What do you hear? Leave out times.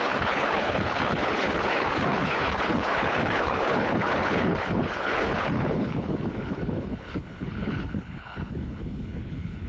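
Helicopter running close by, a steady engine whine over heavy rotor noise.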